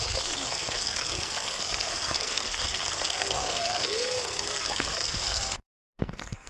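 A small rocky stream of water trickling and splashing over stones, steady, until it cuts off sharply about five and a half seconds in.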